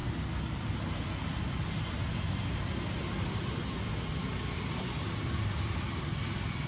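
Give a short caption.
Steady outdoor background noise, a low rumble under a hiss.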